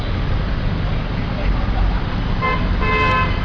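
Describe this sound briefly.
Street traffic with a steady low rumble and vehicle horns honking.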